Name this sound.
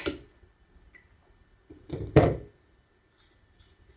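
rotary tool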